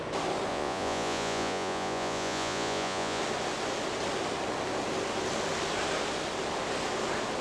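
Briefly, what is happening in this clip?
Steady rush of wind and water on the bay, with a faint low hum underneath.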